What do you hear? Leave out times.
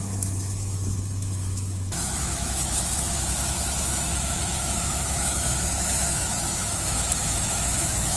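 Diesel engines of a New Holland tractor and a Claas Lexion combine harvester running steadily at work in the field.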